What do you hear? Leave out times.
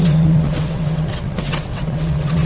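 Hands pressing and patting a sheet of minced meat flat on plastic cling film: faint rustling and soft, scattered taps.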